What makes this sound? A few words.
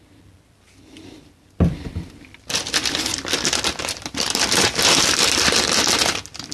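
packaging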